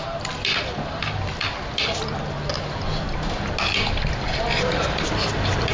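Metal spoon scraping and clicking against a plate while eating, a string of short irregular scrapes and clinks, with faint voices murmuring underneath.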